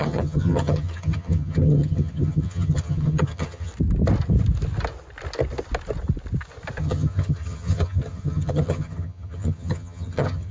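Irregular rustling, scraping and soft thuds of soil being worked by hand around the base of a frost-free hydrant's standpipe in a narrow hole, with a few sharp clicks near the end.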